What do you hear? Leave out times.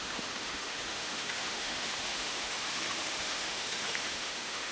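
Water from a small mountain spring trickling and splashing down over rocks as a little waterfall, a steady rushing hiss.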